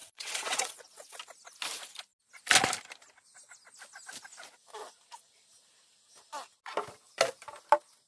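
Chickens clucking in short, broken calls, among a few sharp knocks and rustles.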